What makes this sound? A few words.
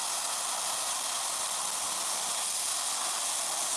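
steam locomotive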